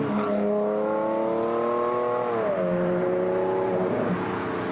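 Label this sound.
car engine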